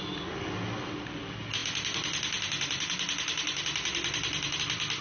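A battery-operated crawling Spider-Man toy's gear motor whirs. About one and a half seconds in, its toy gun starts a loud rapid-fire rattle of about ten shots a second.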